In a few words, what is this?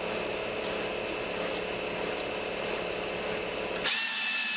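air ratchet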